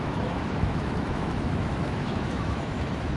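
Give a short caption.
Steady rain and wet-street hiss.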